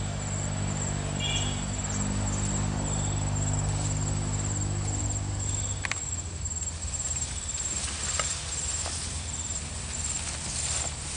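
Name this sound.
insect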